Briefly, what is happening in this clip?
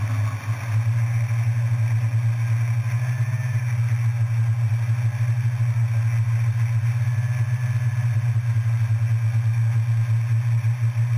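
Multirotor drone's electric motors and propellers buzzing steadily in flight.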